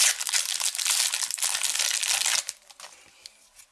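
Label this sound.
card pack wrapper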